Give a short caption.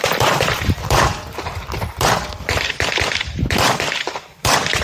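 Rapid pistol fire from a CZ 75 SP-01 during a USPSA Carry Optics stage.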